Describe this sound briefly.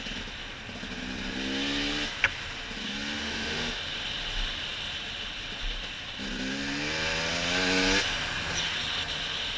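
Dirt bike engine heard from the rider's helmet, revving up again and again, its pitch rising with each burst of throttle, over steady wind and trail noise.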